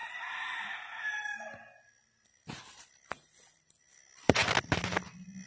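A rooster crowing once, one drawn-out call of about two seconds that trails off at the end. A few short bursts of rustling follow in the second half.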